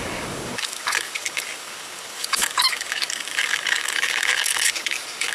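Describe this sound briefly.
Handling noise from 3D-printed plastic watch-frame parts and steel pins being fitted together: scattered light clicks and taps.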